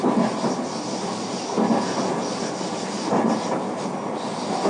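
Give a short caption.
Running sound inside the motor car of a JR Kyushu 305 series electric train: a steady rumble from the wheels and traction equipment, with repeated clicks of the wheels over rail joints.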